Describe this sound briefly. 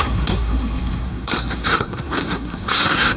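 Aluminium camping cookware clinking and knocking as a nested pan, pots and lid are packed back together: a string of irregular light knocks.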